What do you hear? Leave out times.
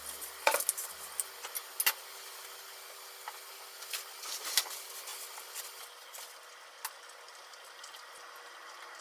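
Kitchen cooking sounds: chopsticks and utensils clicking and clinking against metal bento boxes and pans, over a soft steady hiss.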